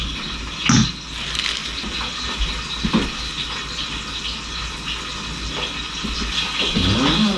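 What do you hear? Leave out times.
Kitchen cooking sounds: scattered clinks and knocks of pots and utensils.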